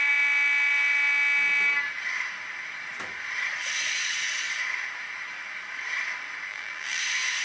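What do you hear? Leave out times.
Sound decoder in a Bachmann OO-gauge Class 37 model playing a recorded English Electric diesel idling, through the model's small speaker.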